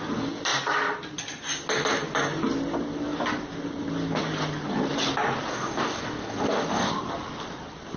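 Irregular light metallic clinks and knocks of hands working a bicycle's seatpost into the frame and handling its clamp.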